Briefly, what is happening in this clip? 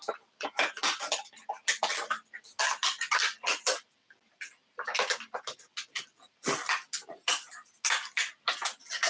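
Small hard-plastic doll accessories and their wrapping being handled by hand: irregular crinkling, rustling and light clicking in short bursts, with brief pauses between them.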